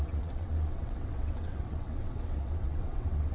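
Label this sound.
car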